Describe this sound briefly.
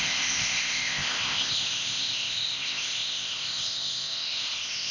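Cordless drill boring a 5/16-inch hole through 1-inch square steel tubing, running steadily with a high whine.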